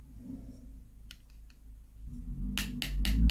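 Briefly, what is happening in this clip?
Small plastic toy food pieces handled over a plastic toy tray.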